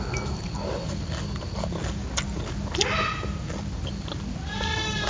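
A goat bleating faintly twice, a short call about two and a half seconds in and a longer wavering one about four and a half seconds in. There are a couple of sharp clicks around the first call.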